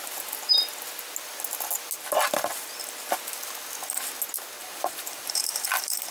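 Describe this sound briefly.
Small screwdriver working out the screws of a Sirena-3 antenna's painted metal housing: irregular light clicks and scrapes of the blade in the screw heads and on the casing, with a few louder knocks of the housing being handled.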